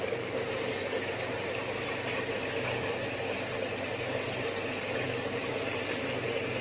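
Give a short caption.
Water running steadily from a hose into a shallow tub holding a large fish, a continuous pouring and splashing.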